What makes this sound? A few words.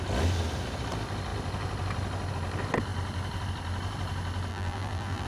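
motorcycle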